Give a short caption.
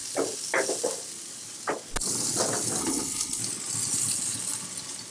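Water squirted onto a hot flat-top griddle sizzling into steam for steaming soufflé pancakes.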